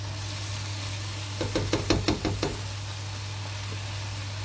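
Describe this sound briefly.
Sweet rice (mutanjan) cooking in a pot of milk-based sugar syrup, sizzling with a steady hiss.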